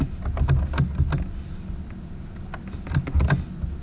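Typing on a computer keyboard: irregular clusters of keystrokes, some louder than others.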